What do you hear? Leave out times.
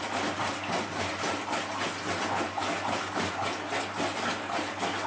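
Front-loading washing machine during its rinse phases: a quiet, steady low hum with a couple of faint clicks.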